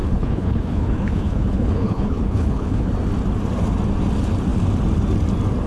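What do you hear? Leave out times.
Steady low rumble of wind buffeting the microphone over open sea, with the wash of small waves beneath it.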